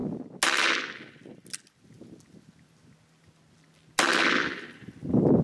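Smith & Wesson Model 629 revolver firing two .44 Special rounds about three and a half seconds apart, each a sharp, loud report with a ringing tail.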